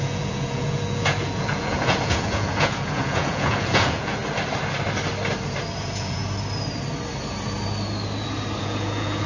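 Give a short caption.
Hitachi EX200 excavator's diesel engine running steadily under load, with a thin high whine that slowly rises and falls, while rocks clatter and knock into the steel bed of a dump truck in scattered bursts.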